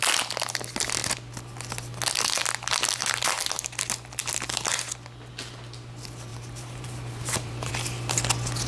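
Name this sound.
foil wrapper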